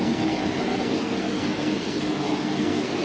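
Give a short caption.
Steady ambience inside an indoor boat ride: an even hum and hiss with faint sustained tones over it.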